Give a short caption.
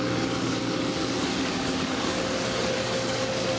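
Tymco 600 regenerative-air street sweeper running while it sweeps: a steady engine-and-blower hum over a broad noise of air and brushing.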